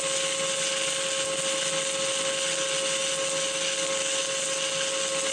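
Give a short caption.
Stick-welding arc on a 2.5 mm 7018 low-hydrogen electrode (ESAB OK 48.00) running an open root pass, burning with a steady hiss over a constant hum.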